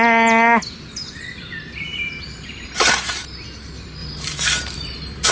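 A steady pitched tone with overtones stops just under half a second in. Then a small toy shovel scrapes into a pile of dry sand three times, the last one a sharp click, over faint bird chirps.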